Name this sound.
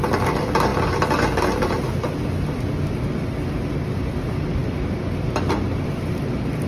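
frying pan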